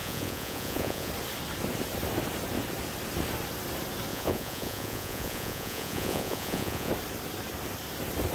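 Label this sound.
ferry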